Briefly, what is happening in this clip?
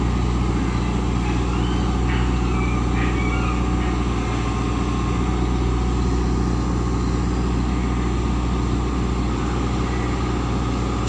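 Tata Hitachi excavator's diesel engine running steadily.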